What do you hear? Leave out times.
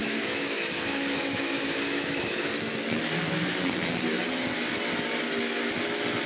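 Electric jigsaw running continuously as its blade cuts a curve through laminated particleboard. The motor's pitch wavers a few times as the blade loads in the cut.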